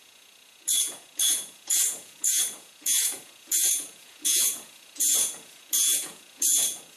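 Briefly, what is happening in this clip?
Ratchet wrench clicking in short, even strokes as nuts are run off the threaded stay rods of a cart.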